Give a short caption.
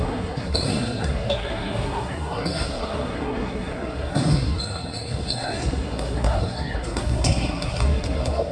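Volleyballs being hit and bouncing on a hardwood court, with irregular slaps and thuds that echo in a large hall.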